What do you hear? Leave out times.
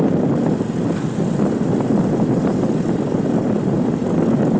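Steady rush of wind on the microphone mixed with engine and tyre noise from riding at speed along a paved road.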